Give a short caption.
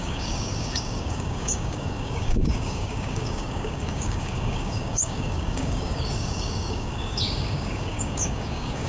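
Small songbirds, the sparrows of a mixed feeding flock, giving scattered short chip calls and chirps.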